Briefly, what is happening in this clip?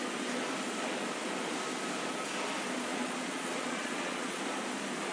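Steady, loud factory machinery noise, a constant hiss and hum.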